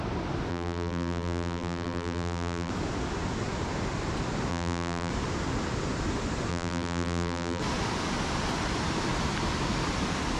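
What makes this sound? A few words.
river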